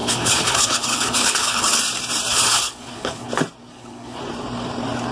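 A sheet of aluminium foil being handled, rustling and crinkling, with two sharp clicks a little past three seconds in.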